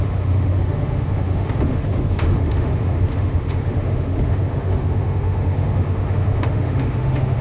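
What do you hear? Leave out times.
Mack Granite truck's diesel engine running steadily, its speed dipping and picking up again a couple of times.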